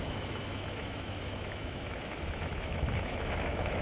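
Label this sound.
vehicle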